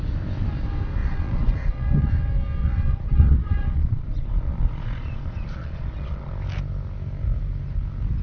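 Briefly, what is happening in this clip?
Wind buffeting the camera microphone, a steady low rumble.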